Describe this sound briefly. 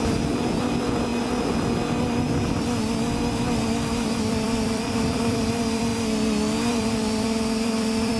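TBS Discovery quadcopter's electric motors and propellers whining steadily, picked up by the onboard GoPro, over a low rushing noise.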